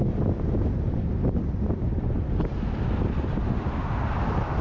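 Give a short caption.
Steady wind rushing over a GoPro microphone mounted high on a minibus carried on a moving car transporter, with low road and truck noise underneath.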